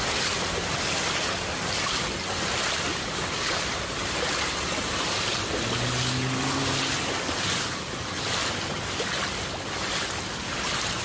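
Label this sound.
wading footsteps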